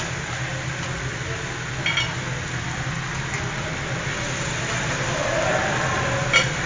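Meat and vegetables sizzling on a hot teppanyaki griddle while a metal spatula scrapes and taps on the steel plate, with a few sharp clicks, the loudest about six and a half seconds in.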